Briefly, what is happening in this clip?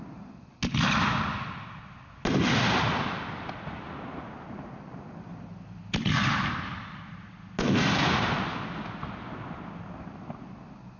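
Max-load canister-shell firework cake firing its aerial shells one at a time.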